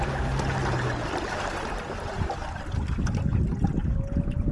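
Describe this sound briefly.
Scattered clicks and knocks.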